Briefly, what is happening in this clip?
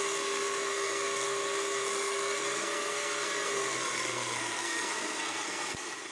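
Kenwood Chef stand mixer from the 1960s running with its beater turning and no bowl fitted.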